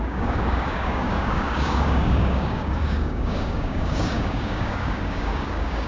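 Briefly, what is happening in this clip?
Outdoor road noise.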